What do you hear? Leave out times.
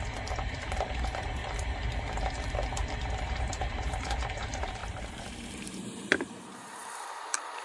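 Hot water poured from a stainless Coleman kettle into a paper drip coffee bag in a mug, a steady trickling splash.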